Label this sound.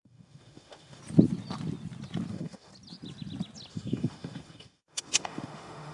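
horse hooves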